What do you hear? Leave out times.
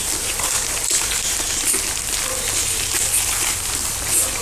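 Quilted bedding rustling and crinkling as puppies scrabble and wrestle on it, with scattered sharp crackles.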